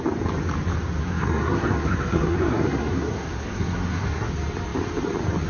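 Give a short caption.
Dubai Fountain's water jets rushing and splashing as they fire and fall, under wind rumbling on the microphone.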